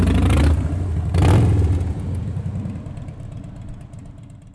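Motorcycle engine running, with a rev about one and a half seconds in, then fading out steadily to nothing by the end.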